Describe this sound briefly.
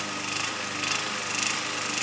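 Alpina BL 510 petrol walk-behind lawn mower running as it cuts dry, long grass.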